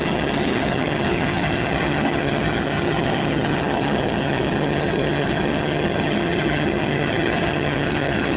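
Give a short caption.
Freight train cars rolling past close by: steel wheels on rail making a steady, loud rumble, with faint steady high tones over it.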